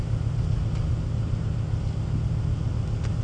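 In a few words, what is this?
fishing reel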